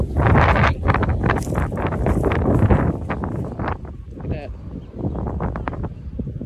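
Wind buffeting the phone's microphone in gusts, loudest in the first three seconds, then easing.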